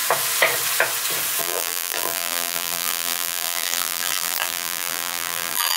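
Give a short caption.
Tomato sauce frying in a hot pan with a steady sizzle, stirred and scraped with a wooden spatula in many small clicks and scrapes.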